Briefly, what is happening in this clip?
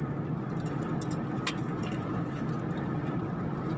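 Airliner cabin noise: the steady low roar of the jet engines and airflow heard from a passenger seat.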